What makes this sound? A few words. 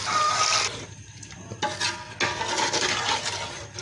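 pouring water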